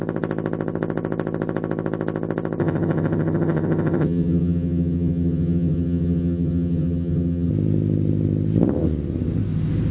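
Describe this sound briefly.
Subaru Impreza 2.0i's FB20 flat-four with an unequal-length header, idling fast just after a cold start.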